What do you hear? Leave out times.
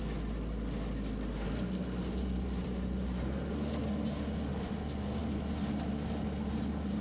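A tractor engine running steadily under load, pulling a New Holland 273 small square baler that is picking up and baling a hay windrow.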